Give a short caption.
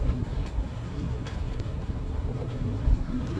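Outdoor pier ambience: people talking nearby over a steady low engine hum.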